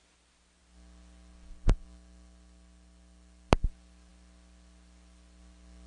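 Electrical mains hum in the audio feed. It switches on suddenly with two loud pops about two seconds apart, then cuts off abruptly.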